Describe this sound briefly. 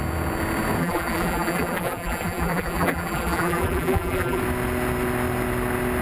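Electric motor and propeller of a HobbyKing EPP-FPV foam model plane running steadily in flight, heard from an onboard camera under heavy wind rush. Late on, the motor's whine steps up in pitch.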